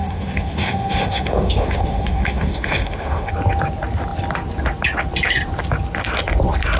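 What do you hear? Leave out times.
Cat chewing and biting into a whole raw chick, irregular crunches and wet clicks as its teeth work through the carcass.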